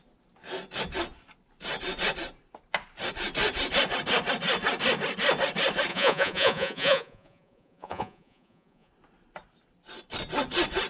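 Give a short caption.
Hand saw cutting into a rough-sawn wooden timber in quick back-and-forth strokes, in about six bouts with short pauses between them. These are a row of kerf cuts about a quarter inch apart down to a marked line, the first step in straightening and squaring the timber.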